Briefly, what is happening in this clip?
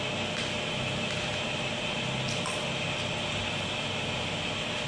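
Close-up eating sounds: chewing of fried fish and rice, with a metal spoon clicking against the plate.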